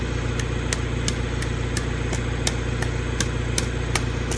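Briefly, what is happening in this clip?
John Deere 410 backhoe's engine idling steadily, left running to exercise it and charge its battery after it had sat unused.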